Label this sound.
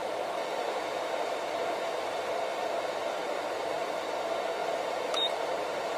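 battery charger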